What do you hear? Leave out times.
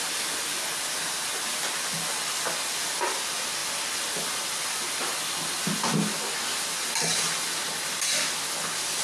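Green vegetables frying in a steel wok on a gas burner, a steady sizzling hiss.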